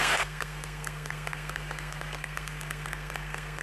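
Applause: a dense burst of clapping in the first half-second, then thinning to scattered separate hand claps, a few a second. A steady low electrical hum runs underneath.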